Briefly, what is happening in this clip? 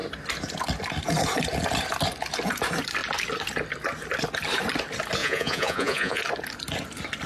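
A dog eating moist chopped meat and egg from a glass bowl: continuous wet chewing, smacking and slurping.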